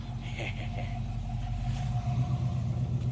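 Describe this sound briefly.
Classic Ford Mustang convertible's engine idling steadily, growing louder as it is approached.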